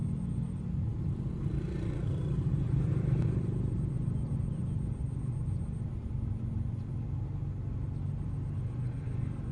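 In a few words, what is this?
vehicle engine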